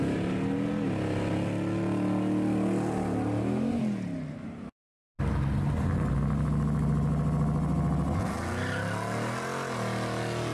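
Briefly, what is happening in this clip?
Classic cars' engines revving and accelerating as they pull away.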